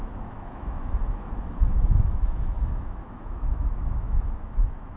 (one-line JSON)
{"title": "E Dale St, Colorado Springs, CO, USA - CCInnFrontEnterance28April2018", "date": "2018-04-26 14:55:00", "description": "Recorded at CC Inn Front Entrance at 2:55pm. Facing east. Recorded with a dead cat cover on a Zoom H1 recorder. Cars, footsteps, an airplane, and distant construction are all part of the soundscape.", "latitude": "38.85", "longitude": "-104.82", "altitude": "1843", "timezone": "America/Denver"}